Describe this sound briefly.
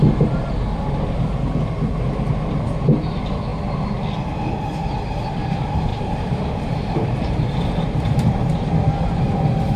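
Passenger-cab interior of a Kawasaki–CRRC Sifang C151A metro train running at speed.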